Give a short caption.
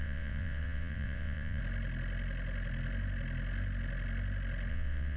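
Tatuus Formula 4 single-seater's Abarth 1.4-litre turbocharged four-cylinder idling steadily at about 1,400–1,500 rpm with the car stationary, picked up by an onboard camera behind the driver's head.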